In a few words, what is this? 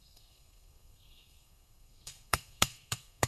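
rock knocking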